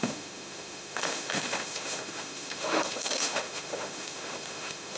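Gift wrap crinkling and tearing as a small present is unwrapped by hand, in short sharp crackles that come thickest a little past the middle.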